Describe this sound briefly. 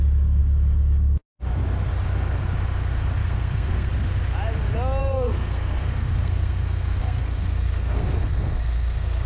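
Riding in a goods truck: steady low engine drone with road noise.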